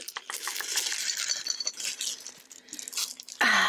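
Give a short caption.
Close-miked mouth sounds.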